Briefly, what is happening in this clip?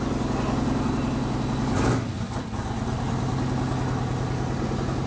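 Twin-turbo 408 LS V8 idling steadily on its first-start base tune, its idle easing down from about 1,350 to 1,100 rpm.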